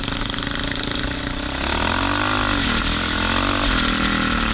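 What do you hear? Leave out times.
Suzuki DR650's single-cylinder four-stroke engine running while under way on a dirt road, with tyre and wind noise.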